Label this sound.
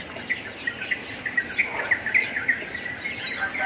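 rooster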